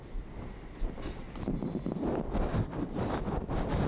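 Marker pen writing on a whiteboard, an irregular run of scratching and rubbing strokes picked up close on the microphone.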